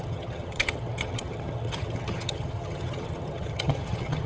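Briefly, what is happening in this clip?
Dry twigs being snapped by hand for kindling: a string of sharp, irregularly spaced cracks.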